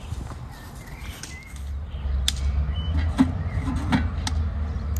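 Cast-iron kazan being set on its fire stove: its metal wire bail handle and lid give a few sharp clinks and clanks in the second half, over a steady low rumble.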